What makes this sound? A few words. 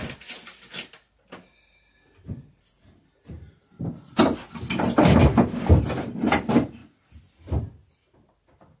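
electric drill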